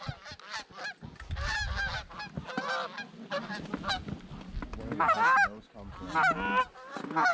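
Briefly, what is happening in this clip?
Goose honks and clucks.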